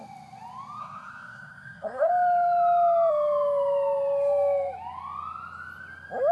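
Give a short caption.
A West Highland White Terrier howling along with a fire truck's wailing siren.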